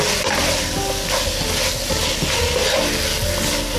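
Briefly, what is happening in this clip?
Sliced onions stir-frying in a nonstick pan: a steady sizzle.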